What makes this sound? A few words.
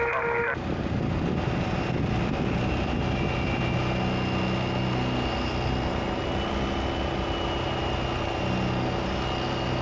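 engine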